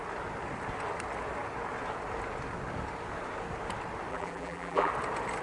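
Steady rush of wind and rolling noise while riding a bicycle, picked up by an action camera's microphone, with a short louder burst about four and a half seconds in.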